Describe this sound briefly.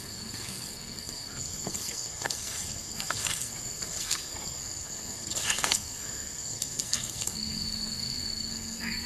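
Insects trilling steadily at two high pitches, with scattered light clicks and taps over them.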